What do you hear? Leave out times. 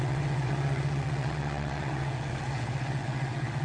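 Two Norfolk Southern SD40E pusher locomotives' EMD diesel engines working hard while shoving a freight train, passing close by as one loud, steady, deep drone with a fast throb.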